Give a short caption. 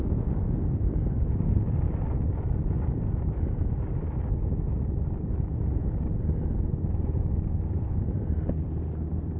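Motorcycle engine running steadily at cruising speed, a low even hum, with wind rushing past the microphone.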